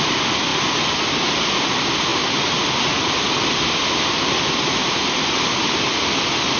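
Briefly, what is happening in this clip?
Waterfall pouring down a rock face: a steady, unbroken rush of falling water.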